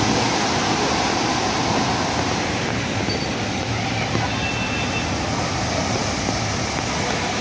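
Tata goods truck driving through deep floodwater, its wheels churning up a heavy wash of water that is loudest at the start and eases off as it moves away, leaving a steady rush of water and traffic.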